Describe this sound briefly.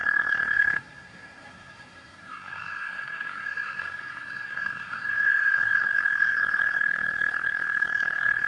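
Male toads calling.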